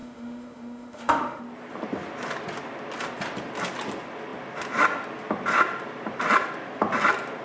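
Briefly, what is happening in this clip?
Hand plane shaving the cheek of a timber tenon.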